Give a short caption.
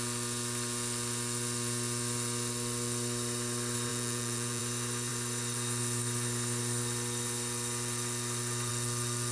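DADI DA-968 ultrasonic cleaner running with a tank of cleaning solution: a faint, steady hum with a high hiss over it.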